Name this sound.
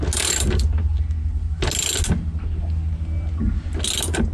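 ratchet wrench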